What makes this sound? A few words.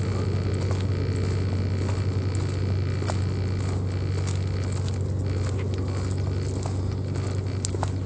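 hum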